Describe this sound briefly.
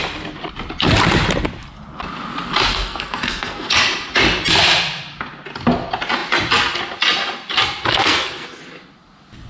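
Handheld power driver whirring in repeated short runs as it backs the screws out of a motorcycle's fairing and tail-section panels.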